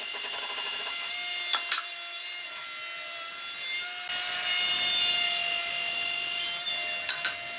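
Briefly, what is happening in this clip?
Combination woodworking machine running: its planer cutter head shaves rough boards as they feed through. A steady motor whine sits under the rasping of cutting wood. The sound breaks off and starts again several times.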